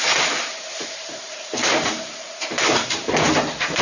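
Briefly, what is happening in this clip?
A sharp door click.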